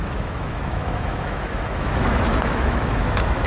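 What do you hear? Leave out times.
Steady city traffic noise, a low rumble of road traffic.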